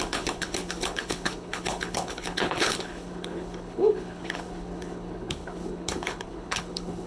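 Tarot cards being shuffled by hand: a fast run of crisp card clicks for about three and a half seconds, then a few scattered taps as cards are handled and laid down.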